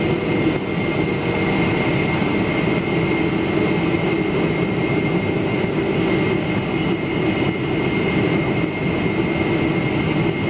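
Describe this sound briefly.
Cabin noise inside a Boeing 777-300ER descending to land, with its GE90-115B turbofan running steadily under a constant high whine.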